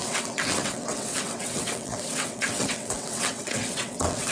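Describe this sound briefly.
Hand kneading and mashing soft chhena in a steel bowl: faint, irregular soft clicks, squishes and rubs of palm and knuckles on the curd and the bowl's side, over a low steady hum.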